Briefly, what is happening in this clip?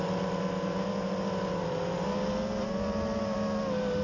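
FPV quadcopter's electric motors and propellers whining, heard through the drone's onboard camera. The pitch wavers up and down with the throttle.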